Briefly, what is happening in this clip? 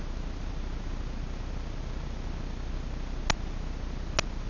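Three short, sharp clicks over a faint steady hiss.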